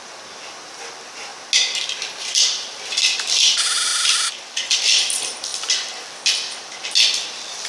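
A Rottweiler nosing and mouthing at a hard plastic ball: a series of short, scratchy bursts at irregular intervals, starting about two seconds in, with a half-second rasp near the middle.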